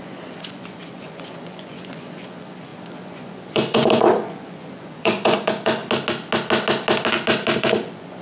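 Close, sharp taps and clicks of something hard being handled near the microphone: a short loud clatter about halfway through, then a quick run of taps at about five a second that stops shortly before the end.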